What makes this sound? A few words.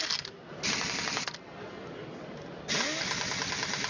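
impact wrench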